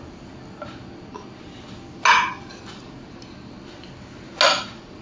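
A steel serving spoon clinking against a ceramic plate as food is served, two sharp taps a little over two seconds apart, each ringing briefly.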